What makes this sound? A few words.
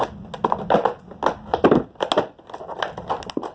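packaging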